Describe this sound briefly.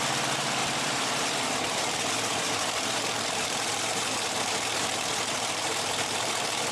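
Supercharged V8 engines of a multi-engine modified pulling tractor idling steadily.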